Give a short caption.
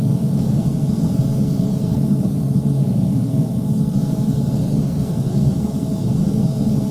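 A steady, even hum with several fixed low tones that never changes in level or pitch.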